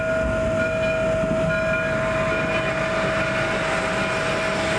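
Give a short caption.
Frisco 1630, a 1917 Baldwin 2-10-0 steam locomotive, heard from its cab while under way.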